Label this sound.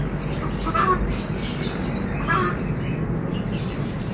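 poultry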